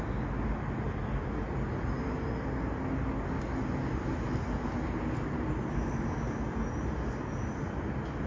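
Steady low outdoor background rumble with a faint, even hum, consistent with distant road traffic.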